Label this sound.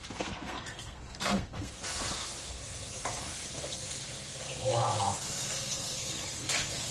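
kitchen faucet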